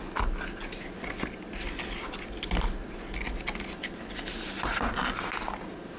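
Handling noises as an old cardboard box is opened and a metal adjustable mainspring winder is taken out and handled: scattered clicks and knocks, loudest in a cluster about four and a half seconds in.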